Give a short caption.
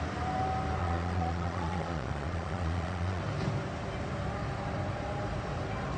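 Car engine running at low speed, a steady low rumble, with voices faintly in the background.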